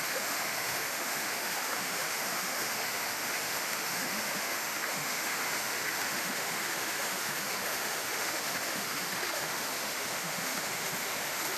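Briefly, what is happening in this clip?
Stream of water running steadily, an even unbroken rush.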